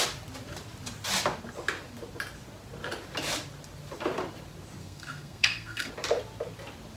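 Irregular clatter of hands working on a motorcycle: short knocks, clicks and scraping rustles of parts and tools being handled, about a dozen in all, the loudest one just before five and a half seconds in.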